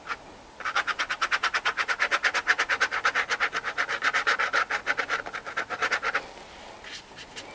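Paintbrush scrubbing quickly back and forth on paper, about eight short scratchy strokes a second, stopping about two-thirds of the way through, then a few scattered strokes.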